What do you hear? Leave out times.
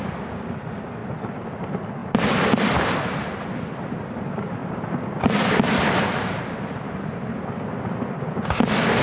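Aerial firework shells bursting overhead.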